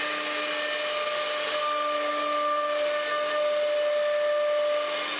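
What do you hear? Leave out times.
Four-spindle CNC router cutting a wood panel: a steady spindle whine over the rasp of the router bit through the board, swelling and easing slightly as the cut goes on.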